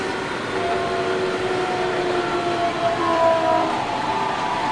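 Sendai Subway 1000N-series train running, heard from inside the car: a steady rumble of wheels on the rails with several whining tones from the traction motors that swell around the middle.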